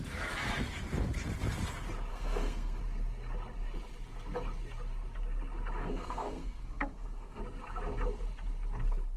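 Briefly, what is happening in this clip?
A boat running under way, heard as a steady deep rumble, with scattered knocks and clatter as crab pots and gear are handled on deck.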